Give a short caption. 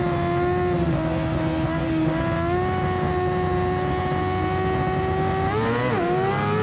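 Onboard sound of a racing sidecar's engine at racing speed.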